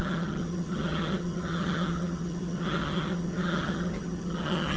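A man breathing through his nose, soft even in-and-out breaths about once a second, over a steady low hum.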